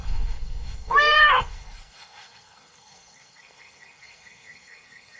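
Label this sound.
cat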